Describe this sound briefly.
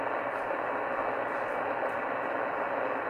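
Steady hiss of band noise from a shortwave receiver tuned to 27.385 MHz (CB channel 38) on lower sideband, with no voice coming through: the distant skip signal has faded out.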